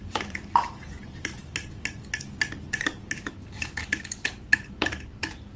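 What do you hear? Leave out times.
Metal fork beating eggs and sugar in a bowl: a quick, irregular run of light clinks and scrapes of the tines against the bowl.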